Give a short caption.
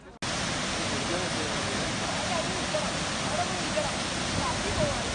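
Mountain waterfall.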